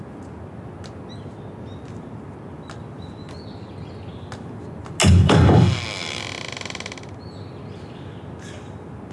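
A door shutting about four and a half seconds in: two quick heavy thuds a fraction of a second apart, with a short ringing after. Otherwise faint room tone.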